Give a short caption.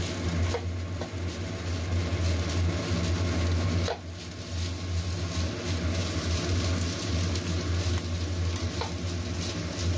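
Rice frying in oil in a black wok, sizzling, while a spatula stirs and scrapes it against the pan with scattered clicks and knocks. A steady low hum runs underneath.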